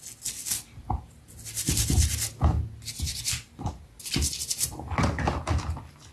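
Toothbrush bristles scrubbing a small metal-faced rectangular amplifier knob. The brushing is faint and comes in several short bouts of scratchy strokes with brief pauses between.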